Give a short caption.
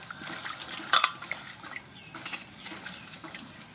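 Water sloshing and splashing in an aluminium basin as vegetables are washed by hand.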